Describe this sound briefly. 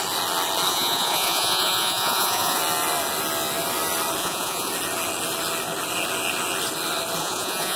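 Electric toothbrush running with a steady buzz, its head in a capuchin monkey's mouth as he brushes his teeth.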